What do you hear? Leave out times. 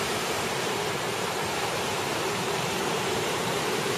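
Choppy current of the Columbia River rushing and breaking in small waves against a pebble shore: a steady, loud wash of water noise with slight swells.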